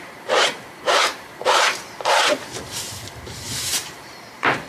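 Omelet spatula scraping wet acrylic paint across a canvas in five quick strokes about half a second apart, then a softer, longer scrape, and one sharp knock near the end.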